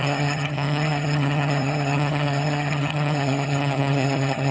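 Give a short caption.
Hobbyking SK450 quadcopter in flight, heard from on board: four Turnigy Gold 1100kv brushless motors driving 10x4.5 props make a loud, steady buzzing hum.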